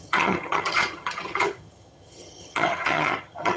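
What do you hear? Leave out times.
Crystals and stones being handled on a wooden table.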